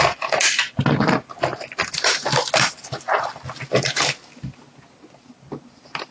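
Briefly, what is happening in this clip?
Hockey card pack wrappers being torn open and crinkled by hand, in irregular crackling bursts with small clicks of handling.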